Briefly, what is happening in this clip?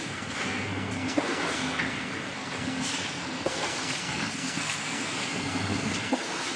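Welded wire mesh machine running on the factory floor.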